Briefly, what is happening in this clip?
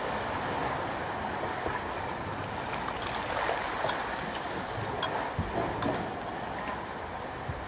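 Sea water washing and sloshing around a canoe: a steady rushing of surf and swell, with scattered small sharp clicks and splashes.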